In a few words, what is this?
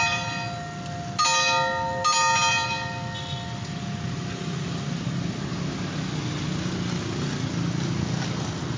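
crossing bell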